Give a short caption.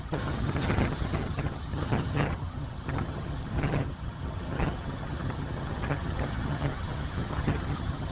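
Strong norte gale buffeting the microphone in uneven gusts, over the rush of rough surf breaking.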